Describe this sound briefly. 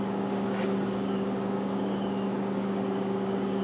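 A steady, low, even hum like a running appliance motor, with a few very faint clicks over it.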